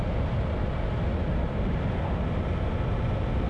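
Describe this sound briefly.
Motorcycle cruising at a steady road speed: wind rushing over the bike-mounted microphone, with engine and tyre noise underneath and a faint steady whine.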